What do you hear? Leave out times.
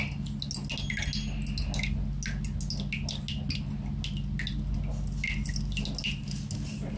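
Ceramic cat water fountain running: water trickling and dripping from its spouts into the ceramic basin in many small irregular drips. A faint steady low hum sits underneath.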